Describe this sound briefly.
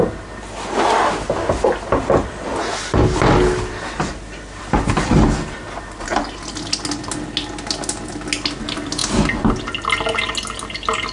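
Hot water running out of the tap of a plastic homebrew pressure barrel into a stainless steel sink.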